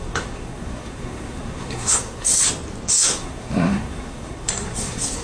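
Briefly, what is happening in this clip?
A person eating with the mouth close to the microphone: wet lip smacks and sucking at food and sauce-covered fingers.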